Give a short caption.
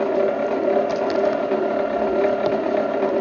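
The 1 HP electric motor and gear drive of a BLUEROCK MWS-808PMO motorized wire stripper running steadily with a constant whine, with scattered short clicks and rattles as stranded copper wire is fed through its cutting and feed rollers.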